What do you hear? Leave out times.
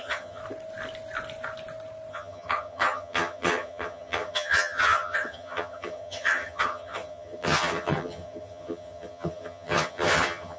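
Close-up eating sounds of crispy KFC spicy fried chicken: irregular crunching and crackling bites and chewing, with several louder crunches. A steady hum-like tone sits underneath throughout.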